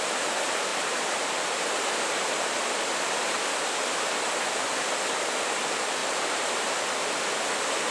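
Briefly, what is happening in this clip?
The Dungeness River rushing over shallow, rocky riffles: a loud, steady, even rush of flowing water.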